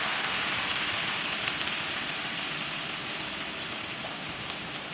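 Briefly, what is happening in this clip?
Water sizzling and bubbling as it hits the hot oil in a pan of sautéed mushrooms, onion and garlic, turning to steam.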